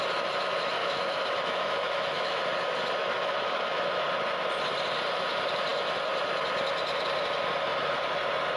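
Paint-spraying equipment running: a steady motor drone with airflow hiss and a constant whine, unchanging throughout.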